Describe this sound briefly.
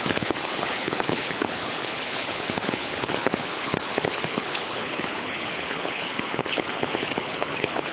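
Steady rain, a dense even patter of drops falling on the ground, leaves and an umbrella overhead.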